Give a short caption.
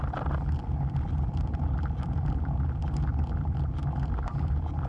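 Road bike riding on a rough mountain road, heard through a camera mounted low by the front wheel: a loud, steady rumble of tyre and wind noise, with many small clicks and rattles from road bumps.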